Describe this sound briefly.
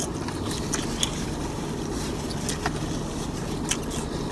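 Two people chewing salad, with scattered small clicks and scrapes of plastic forks against plastic salad bowls.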